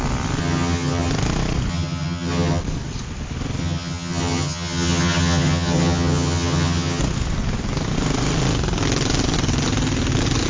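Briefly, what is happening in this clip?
Off-road dirt bike engine heard from the rider's helmet, revving and easing as it rides the rough track.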